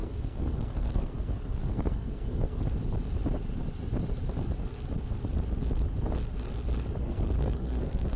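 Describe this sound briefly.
Heavy wind buffeting on the microphone of a bicycle in motion, with road noise and scattered short knocks.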